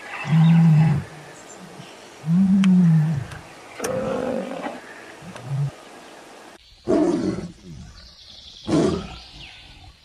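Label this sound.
big cat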